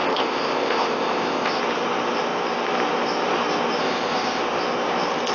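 Steady outdoor background with insects chirping faintly at an even pace, and a low steady hum under it. A single sharp click comes near the end.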